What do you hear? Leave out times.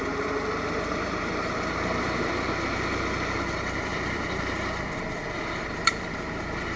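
Deutz-Fahr Agroplus 315 tractor's diesel engine running steadily while it drives a rotary mower through tall grass.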